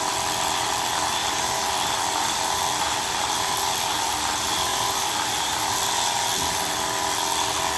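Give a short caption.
Electric grooming clippers running steadily as they shave a Persian cat's coat, a constant buzz with no break.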